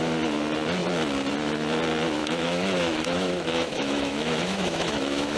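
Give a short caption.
Yamaha 250F dirt bike's four-stroke single-cylinder engine under way on a dirt trail, revving up and down again and again as the throttle is worked, over a steady rush of wind and riding noise.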